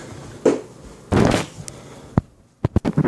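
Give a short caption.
Handling noise: scattered knocks, clicks and rustling bumps as the phone camera is touched and things are grabbed off the table, with a short quiet gap before a last bump.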